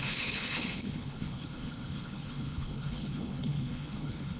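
A small cardboard box is handled and turned over in the hands, with a short rustle and a few light clicks in the first second. After that, only a steady low hum remains in the background.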